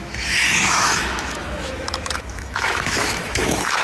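Hockey skate blades scraping across ice in a swell about half a second in, then a run of sharp clicks and knocks in the second half, over a steady low hum.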